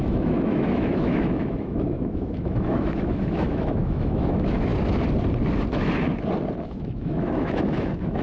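Wind rushing over the microphone of a snowboarder riding downhill, with the board's hiss over the snow swelling and easing through the turns.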